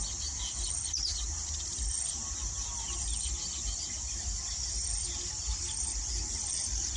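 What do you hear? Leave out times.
A steady, high-pitched insect chorus.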